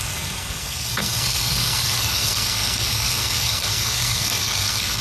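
Potato strips frying in sunflower oil and lard in a pan, giving a steady sizzle. A single sharp tap comes about a second in.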